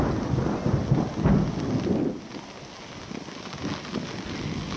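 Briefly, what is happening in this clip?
Rain falling steadily on a lake.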